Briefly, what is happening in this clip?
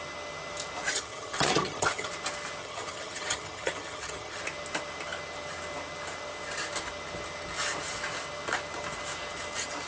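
Card stock being handled, creased and folded into a small box by hand: light rustles and scattered taps.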